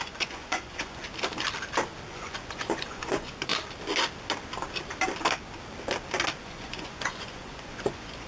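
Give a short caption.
Clicks, taps and light knocks of plastic and sheet-metal parts being handled and pried apart as a video projector is taken apart by hand.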